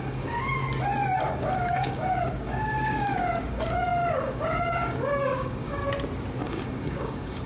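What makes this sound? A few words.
animal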